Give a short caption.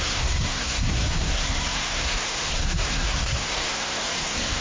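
Manyava waterfall pouring into its plunge pool.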